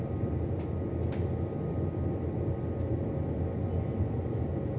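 Steady low machinery rumble and hum of a ship's bridge, with faint steady tones above it and a couple of light clicks about a second in.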